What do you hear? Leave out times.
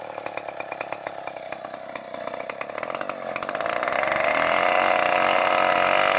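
Stihl MS 381 two-stroke chainsaw cutting through a felled coconut palm trunk at high revs.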